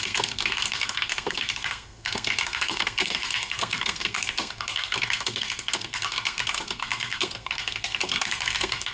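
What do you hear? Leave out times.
Fast touch-typing at about 95 words per minute on an Epomaker Skyloong SK61S 60% mechanical keyboard with Gateron Red linear switches in a plastic case: a rapid, continuous clatter of keystrokes.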